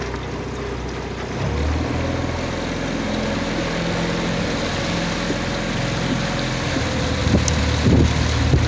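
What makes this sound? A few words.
outboard motor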